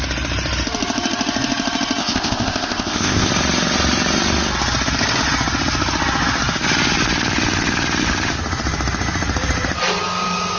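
A homemade scale-model 4x4 tractor running as it pulls a loaded sled through sand: a fast, even mechanical pulsing that shifts in character a few times. About nine and a half seconds in it gives way to a steadier hum with a thin high whine.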